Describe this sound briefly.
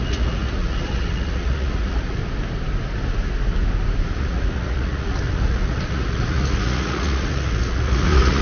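City street traffic.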